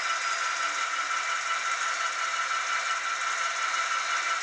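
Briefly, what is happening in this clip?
HO-scale model turntable turning with a model diesel locomotive on it: a steady mechanical whir with a constant high hum from the turntable drive, mixed with the locomotive's sound-decoder engine running.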